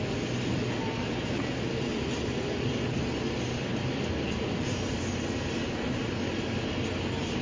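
Steady road noise inside a moving car's cabin: the engine running and the tyres rolling over a snow-covered road.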